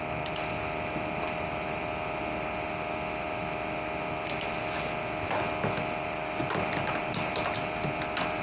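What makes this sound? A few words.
computer keyboard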